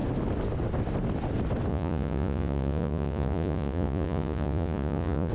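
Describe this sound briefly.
Loud, steady wind noise buffeting the microphone: an even low rush with no breaks.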